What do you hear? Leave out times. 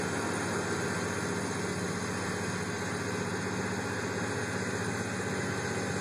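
Tractor-trailer's diesel engine pulling steadily under load, heard from inside the cab.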